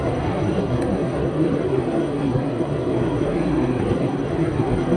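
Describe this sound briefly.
Interior of a diesel railcar running along the line: a steady engine drone with wheel-on-rail rumble.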